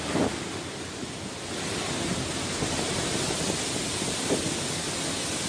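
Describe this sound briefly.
Storm-force wind buffeting the microphone on a ship's open deck, over the rush of a rough, breaking sea, with heavy low gusts.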